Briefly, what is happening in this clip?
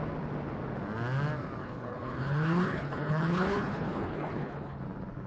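Two-stroke Rotax 503 engine of an Indy Trail snowmobile under way, its pitch rising and falling over and over as the throttle is opened and eased.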